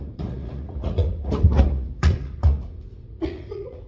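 A gymnast's feet thudding on a floor mat through a run-up and switch leap, with several heavy thumps between about one and three seconds in as she takes off and lands.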